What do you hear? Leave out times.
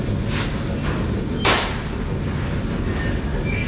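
Grain-unloading machinery running in a metal grain silo: a steady rumble with several sharp metallic knocks and faint short squeaks.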